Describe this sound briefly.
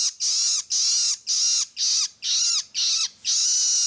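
Juvenile long-tailed shrike (cendet) giving its begging call (loloan).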